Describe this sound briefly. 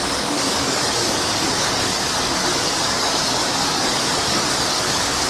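Steady rushing hiss.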